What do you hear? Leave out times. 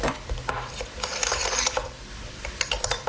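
Michael Kors MK8295 wristwatch case being worked open by hand: a scatter of small metal clicks and two short stretches of scraping, metal on metal.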